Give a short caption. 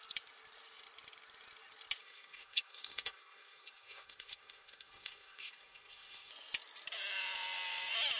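Scattered clicks, clinks and light scrapes of gloved hands working over a bare Honda CRF300L steel motorcycle frame and wiping it down with a rag.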